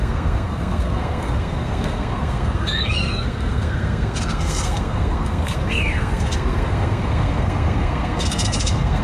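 Outdoor street ambience: a steady low rumble of distant traffic, with short bird chirps about three seconds and six seconds in.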